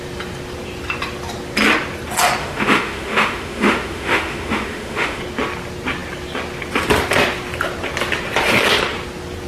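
Doritos tortilla chips being chewed: a run of crisp crunches, about two to three a second, starting about a second in and stopping shortly before the end, over a faint steady hum.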